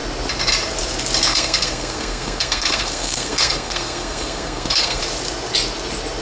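Scattered light clicks and clinks of a steel ladder stand as a hunter climbs its rungs onto the platform, coming at uneven intervals.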